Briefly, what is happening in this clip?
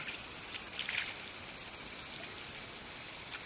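Steady high-pitched chorus of summer insects, unbroken throughout, with a few short faint chirps over it.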